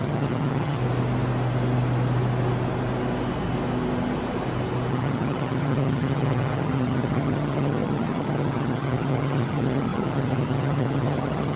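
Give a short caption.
A stationary SRT Red Line electric train (Hitachi AT100) standing at the platform: a steady rushing hum from its air-conditioning and auxiliary equipment.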